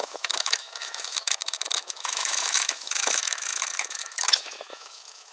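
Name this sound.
wrench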